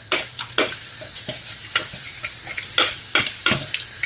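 About a dozen irregular, sharp clicks and light taps as a thick blended tomato-and-onion sauce is poured and scraped from a plastic jar into a pan of oil.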